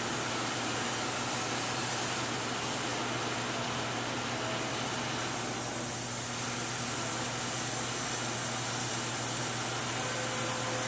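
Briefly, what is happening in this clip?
Sawmill machinery running steadily, the band sawmill and board edger together, an even noise with a constant low hum underneath.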